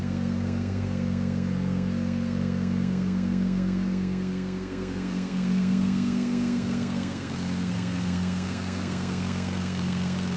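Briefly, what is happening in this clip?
Ford Escort RS Cosworth's turbocharged 2.0-litre four-cylinder engine, freshly rebuilt after a total overhaul.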